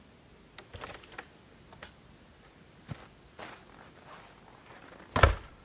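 Scattered light clicks and knocks, then a cabin door banging shut near the end, the loudest sound.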